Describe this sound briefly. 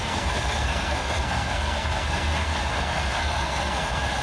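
Freight train hauled by a BKG1 electric locomotive passing at close range: a continuous rumble and rattle of wagon wheels on the rails.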